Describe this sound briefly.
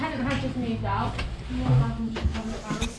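Indistinct, muffled voices, with rustling and a few sharp clicks from a hand-held phone camera being handled.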